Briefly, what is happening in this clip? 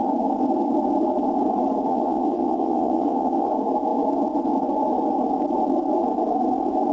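Steady static hiss of 160-meter band noise from an SDR receiver's speaker, picked up by a vertically polarized magnetic receive loop. The hiss is narrowed by the receiver's audio filter, so it sounds muffled and held within a narrow band of pitch.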